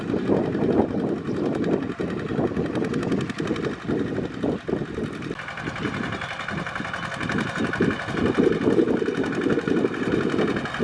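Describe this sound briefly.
Kubota RT120 walking tractor's single-cylinder diesel engine running under load while pulling a three-disc plow through wet soil.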